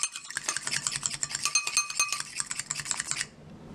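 Fork beating egg whites in a glass bowl: rapid clicking of the tines against the glass, which stops about three and a half seconds in.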